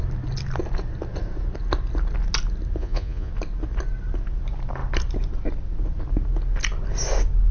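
A person chewing a mouthful of stir-fried instant noodles: irregular wet mouth clicks and smacks, with a short breathy hiss near the end.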